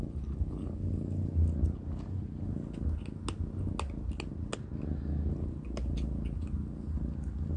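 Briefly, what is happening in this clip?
Kittens purring steadily while they eat, with scattered crunchy clicks of chewing.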